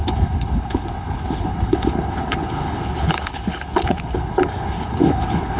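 Hard-soled boots stepping on wet asphalt, a regular clip-clop of about three steps a second. About two thirds of the way through come a few louder, sharper knocks.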